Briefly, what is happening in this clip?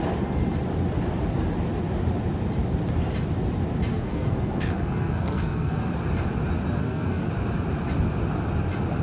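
R46 subway train running through a tunnel: a steady, loud rumble of wheels on rail and the car's running gear.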